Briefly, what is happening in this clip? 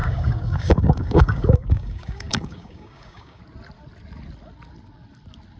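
Water splashing and sloshing around a camera held at the surface as snorkelers kick and dive, with many sharp splashes.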